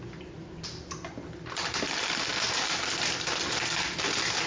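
Crackling and crunching from about one and a half seconds in, continuing until just before the end: a crunchy spiced biscuit being bitten and chewed while its crinkly plastic wrapper is handled.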